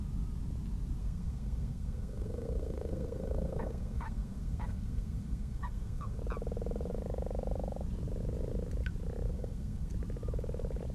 Malton, UK - frogs and toads ...
common frogs and common toads in a garden pond ... xlr sass to zoom h5 ... time edited unattended extended recording ...